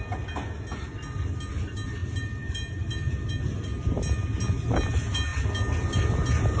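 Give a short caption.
Freight train gondola cars rolling through a grade crossing, their wheels rumbling on the rails. Over the rumble the crossing's US&S teardrop bell rings with evenly repeated strokes.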